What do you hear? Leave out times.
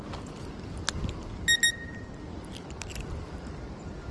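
Steady low wind rumble on the microphone.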